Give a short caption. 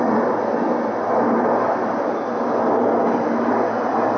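Steady rushing jet noise of an Embraer E-Jet's twin turbofan engines as the airliner passes overhead on landing approach with gear down, swelling and easing slightly.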